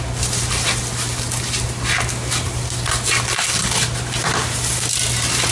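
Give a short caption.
White paper wrapping being pulled and torn off a muffler, crinkling and rustling in irregular bursts.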